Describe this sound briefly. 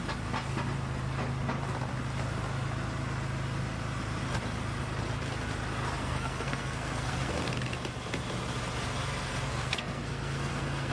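Kubota B2261 compact tractor's three-cylinder diesel engine running steadily as the tractor drives about.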